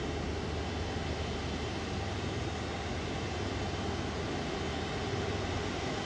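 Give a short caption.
Airbus Beluga XL's twin Rolls-Royce Trent 700 jet engines running at taxi power.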